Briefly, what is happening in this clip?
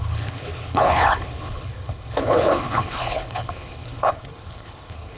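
A spatula scraping and stirring chicken in a frying pan in short, irregular strokes, a few of them sharp knocks against the pan, with pauses between. A faint sizzle of the chicken cooking in the seasoning and water runs underneath.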